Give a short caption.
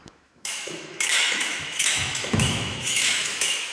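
Fencing foils clashing: repeated sharp metallic clinks of blade on blade, each ringing and echoing away, coming in quick flurries with short lulls between.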